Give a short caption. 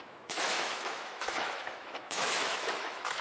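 Fireworks display.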